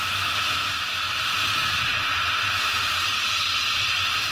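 A power tool running steadily, a continuous whirring hiss with a few fixed tones in it.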